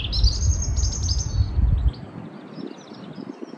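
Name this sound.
birds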